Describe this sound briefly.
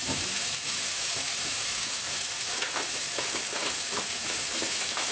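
A few sharp knocks in a quiet kitchen.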